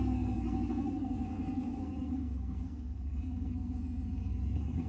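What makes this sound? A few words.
truck engine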